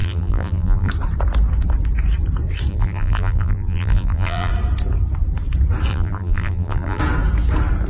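A baby monkey biting into and chewing a strawberry: a run of quick, irregular mouth clicks and smacks over a low steady hum.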